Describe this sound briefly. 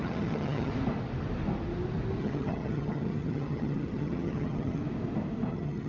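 R68 subway train pulling out of the station.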